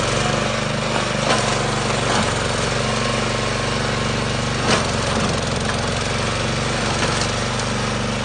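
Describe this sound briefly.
Remote-controlled four-wheeled lawn mower's small petrol engine running steadily as the mower cuts through grass and brush.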